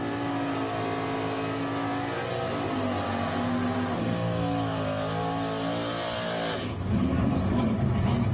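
Drag-racing car engine held at high revs through a burnout, its pitch wavering. About six and a half seconds in, the sound cuts to a car engine revving hard as the car runs down the strip.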